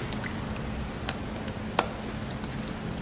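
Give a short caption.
Plastic lid of a black pepper spice container clicking and snapping as it is pried and bitten open: four sharp clicks spread out.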